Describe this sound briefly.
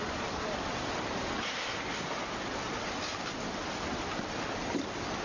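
Tsunami floodwater surging through a town, carrying wrecked houses and timber: a loud, steady rushing noise with a few faint cracks of debris.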